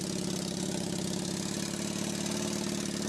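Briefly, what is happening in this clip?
Honda CM400 parallel-twin engine, fitted with a bare chrome exhaust pipe, idling steadily.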